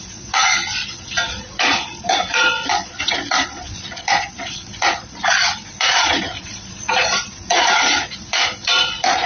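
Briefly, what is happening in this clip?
Steel spoon scraping and stirring chana dal, coriander seeds and dried red chillies roasting in a little oil in a stainless steel pan.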